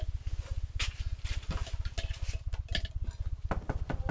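A rapid, even low mechanical throb with the light clicks and clatter of plates, cups and cutlery being set down on a table, the clicks coming more often near the end.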